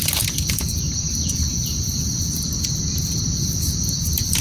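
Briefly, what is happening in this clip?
Steady high-pitched chirring of an insect chorus, over a low background rumble, with a few faint clicks from something being handled.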